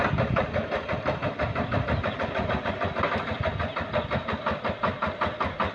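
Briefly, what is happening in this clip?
Single-cylinder diesel engine of a two-wheel hand tractor (power tiller) running with a rapid, even chugging beat as it pulls through paddy mud.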